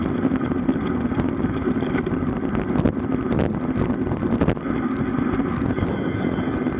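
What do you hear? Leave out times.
Steady wind and road noise from a camera riding along on a road bicycle, with a constant low drone and a few sharp knocks.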